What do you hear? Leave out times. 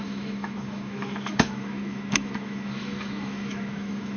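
A steady low hum with a few sharp clicks and knocks.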